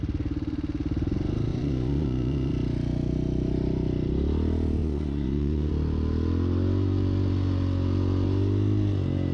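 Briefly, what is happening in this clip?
Hawk 250 dual-sport motorcycle's single-cylinder four-stroke engine idling steadily while stopped.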